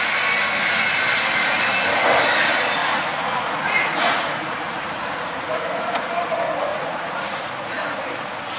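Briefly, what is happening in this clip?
Steady background hiss with a few sharp clicks and knocks from plastic side covers being unscrewed and lifted off a motorcycle.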